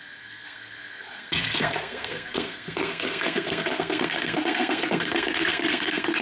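Wire whisk beating egg-white and oat pancake batter in a plastic bowl: a fast, continuous run of clicks and splashing that starts about one and a half seconds in.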